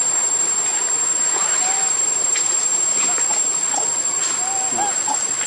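Steady high-pitched insect drone in the forest, running unbroken, with a few short, arching calls and faint clicks.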